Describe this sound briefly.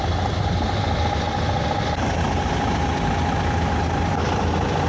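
Heavy diesel truck engine idling steadily.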